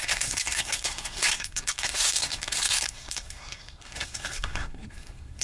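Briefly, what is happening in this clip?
Plastic blister packaging being handled as an action figure is pulled out of its tray.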